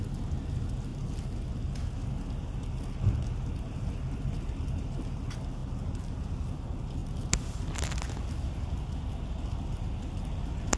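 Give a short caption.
Outdoor ambience in falling wet snow: a steady low rumble with faint crackling.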